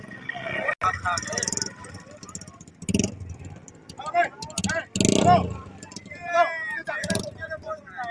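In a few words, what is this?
microlight aircraft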